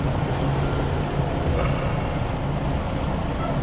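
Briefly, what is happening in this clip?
Semi truck's diesel engine running steadily with a low, even hum.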